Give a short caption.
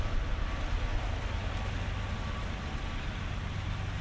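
Diesel locomotives of a double-stack freight train working upgrade: a deep, steady rumble with faint steady tones above it, fading as the train draws away.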